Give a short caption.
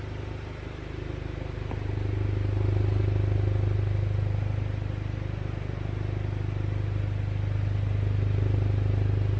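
Exhaust of a 2021 VW Golf 8 GTI's turbocharged 2.0-litre inline-four.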